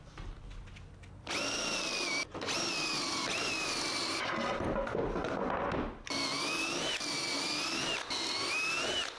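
Cordless drill spinning a stepped bit through a Kreg pocket-hole jig into 3/4-inch plywood to bore pocket holes. It starts about one and a half seconds in and runs in three bursts of one to four seconds each, its whine dipping and rising in pitch as the bit cuts.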